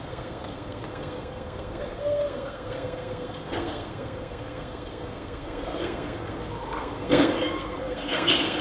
Carrer de Joan Blanques, Barcelona, España - Rain23032020BCNLockdown
Rain field recording made from a window during the COVID-19 lockdown.
Barcelona, Catalunya, España, 23 March 2020